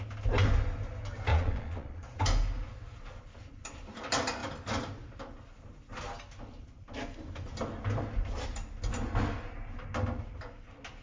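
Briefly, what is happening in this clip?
Irregular knocks, clunks and scraping as hands work inside a GE Spacemaker dryer's cabinet, fitting the drive belt over the motor, over a low steady hum.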